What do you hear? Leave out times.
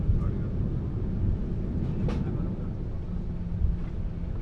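Cabin rumble of an Airbus A340-300 rolling out on the runway after landing, its four CFM56 engines running low and the landing gear rumbling on the pavement.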